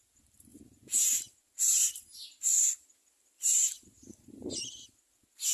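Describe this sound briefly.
Common myna nestlings begging: a run of about ten short, high-pitched, raspy calls while the parent feeds them at the nest.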